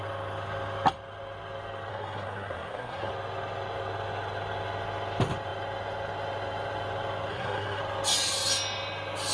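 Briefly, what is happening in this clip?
Table-mounted circular saw running, a steady hum with a few sharp knocks.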